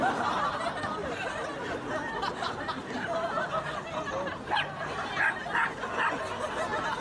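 Crowd of onlookers chattering and laughing, with a small dog yapping four quick times about four and a half seconds in.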